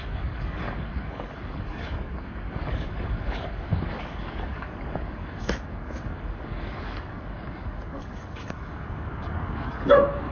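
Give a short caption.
Steady outdoor background noise.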